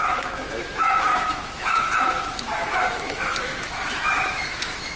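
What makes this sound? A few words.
animal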